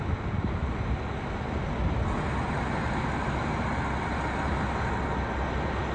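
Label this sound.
train station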